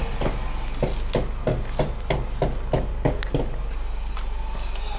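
Footsteps walking briskly, about three steps a second, that stop a little past halfway through.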